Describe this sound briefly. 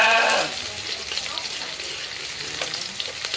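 Shallots and garlic frying in hot oil in a pan, crackling and sizzling steadily, stirred with a spoon while they cook until fragrant.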